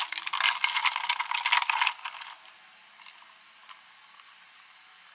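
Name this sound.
drink pouring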